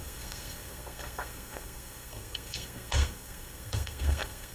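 Light clicks and taps from a plastic sliding paper trimmer and the paper being handled on it. There is one sharper click about three seconds in and a few more just after.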